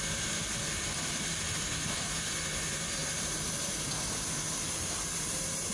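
Soviet class L steam locomotive standing with steam up, giving a steady hiss over a low hum, with a few faint clicks.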